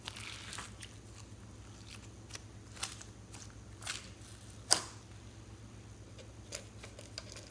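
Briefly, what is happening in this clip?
Slime play with plastic containers: a string of sharp plastic clicks and taps.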